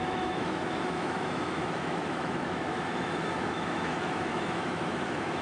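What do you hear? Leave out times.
Asphalt paver's diesel engine running steadily with a constant whine.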